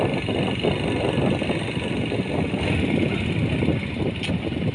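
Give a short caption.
Motorcycle engine running steadily as the bike rides along a rough dirt track.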